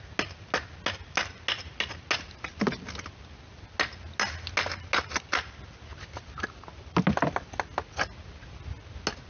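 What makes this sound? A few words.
bricks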